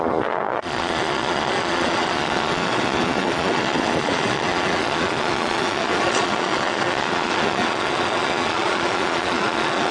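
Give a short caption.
UK fire engines responding.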